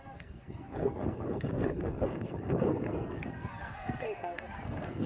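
Distant, overlapping voices of players and spectators across a soccer field, with a short high whistle blast right at the start. In the middle a rumble of noise on the microphone is the loudest part.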